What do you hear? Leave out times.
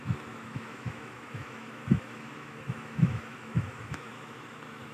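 Irregular dull low thumps of fingertips tapping and swiping a phone's touchscreen, picked up through the phone body by its own microphone, over a steady background hum.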